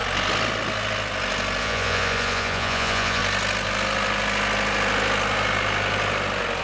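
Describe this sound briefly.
1986 Case 580 Super E backhoe's Case 4-390 four-cylinder diesel engine running as the machine drives in tight circles. The engine note shifts up and down a few times as the load and throttle change.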